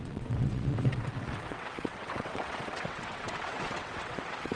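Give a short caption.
Steady heavy rain falling, an even hiss flecked with many separate drop ticks.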